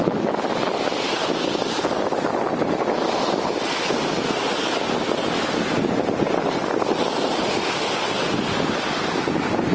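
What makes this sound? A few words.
ocean waves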